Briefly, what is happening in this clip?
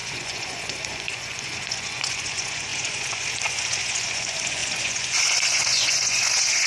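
Sparrow meat in spice paste sizzling in hot oil in a wok, a steady frying hiss with small scattered pops.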